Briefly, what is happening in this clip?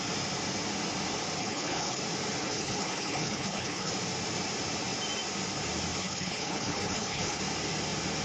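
Cabin noise of a Cessna 172SP's four-cylinder Lycoming engine and airflow during the final approach and landing: a steady drone.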